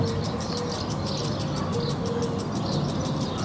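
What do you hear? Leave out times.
Pond-side park ambience: a lawn sprinkler ticks rapidly and evenly, while swallows and house martins twitter over a low, steady rumble of distant traffic.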